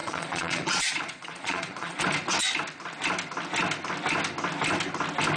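Invincible hot bulb stationary oil engine, thought to be built by H. Widdop, running steadily. Its running makes a rhythmic clatter of sharp clicks and knocks.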